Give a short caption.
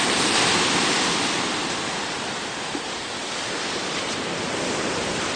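Surf from a rough sea breaking on the shore.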